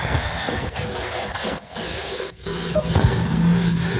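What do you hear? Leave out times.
Scratchy rubbing noise in short strokes, broken by brief pauses.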